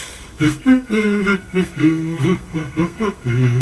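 A man humming a wordless tune in short held notes that step up and down in pitch, after a brief breathy sound at the start.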